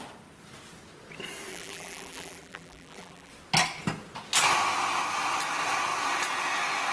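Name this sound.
coffee grinder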